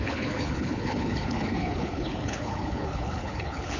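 A bicycle rolling over a rough paved street: a continuous rumble and rattle with scattered sharp clicks, and a faint falling whine in the middle.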